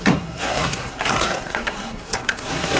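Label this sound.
paper rustling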